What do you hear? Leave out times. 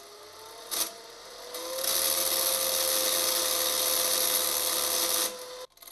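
A hand-held RC brushless motor, pressed onto the shaft of a Safir-5 turbojet as a makeshift starter, buzzing and rattling as it struggles to catch and spin the rotor. A whine rises in pitch and holds as the rotor turns faster.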